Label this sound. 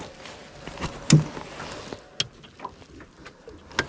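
landing net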